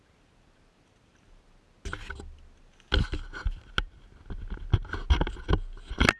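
Close handling noise on a GoPro mounted low on a parked motorcycle: irregular knocks, rubs and scrapes that start about one and a half seconds in and stop shortly before the end, as a hand reaches in and grabs the camera. The engine is not running.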